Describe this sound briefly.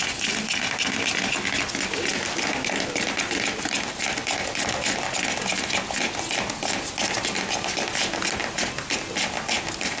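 Newspaper rustling and crinkling under puppies moving about on it, a steady run of small clicks and scratches.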